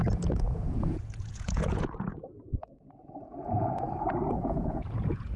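Water splashing and sloshing against a waterproof action camera's microphone, with sharp knocks. Just over one and a half seconds in, the sound suddenly turns muffled as the camera goes under, followed by gurgling bubbles.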